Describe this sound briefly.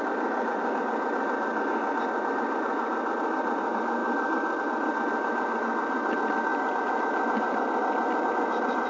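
Model train running along its track, picked up by a camera riding in the train: a steady mechanical whir of the small motor and wheels on the rails, with a constant high whine.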